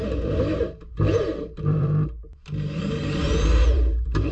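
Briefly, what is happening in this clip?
A handheld power drill with a grinding bit worked against the inner bore of a steel motorcycle brake disc in short stop-start runs.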